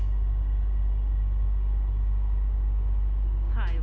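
Airport Rail Link train running, heard from inside the carriage: a loud, steady low rumble with a faint steady whine above it.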